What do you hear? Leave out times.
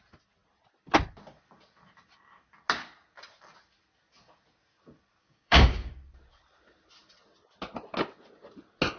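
Scattered clicks, snaps and knocks of plastic interior trim and seat parts being handled and fitted in a car.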